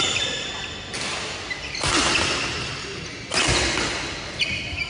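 Badminton rally: three sharp cracks of rackets striking a shuttlecock, near the start, about two seconds in and about three and a half seconds in. Short high squeaks of court shoes come between the hits.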